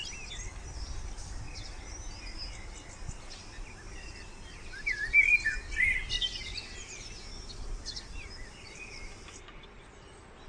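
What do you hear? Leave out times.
Birds chirping and calling in the background.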